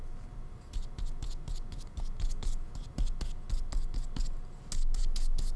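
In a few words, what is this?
paintbrush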